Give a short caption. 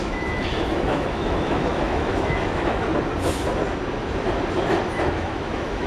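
An R46 subway car running through the tunnel, heard from inside the car: a steady, loud rumble of wheels on rail with scattered clicks.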